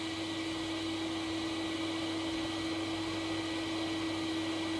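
Electric air blower running steadily, blowing a fast jet of air through a nozzle: an even rushing hiss with a constant motor hum. A light click near the end.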